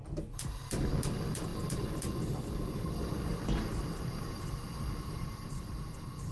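Gas stove's spark igniter clicking about three times a second, with the burner catching about half a second in and then running with a steady low rush of flame. One knock sounds near the middle.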